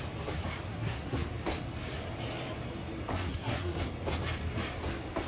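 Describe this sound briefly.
Freight train running past, its wheels clacking over rail joints again and again over a steady low drone.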